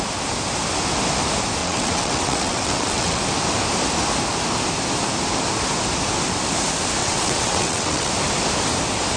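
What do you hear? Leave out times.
Waterfall in heavy flow: a loud, steady rush of white water pouring and crashing onto rocks.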